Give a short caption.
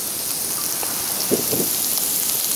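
Lemon, garlic and butter sauce sizzling steadily in a hot frying pan.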